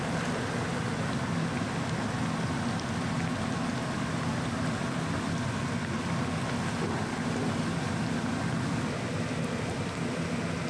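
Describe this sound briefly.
Breaded croquette toast slices deep-frying in hot oil.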